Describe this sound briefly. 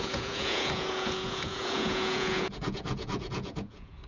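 Hand scraper scraping the bare boat deck in quick, rasping strokes.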